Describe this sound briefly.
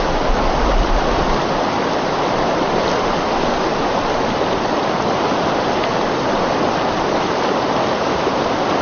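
River water rushing steadily over a shallow gravel riffle.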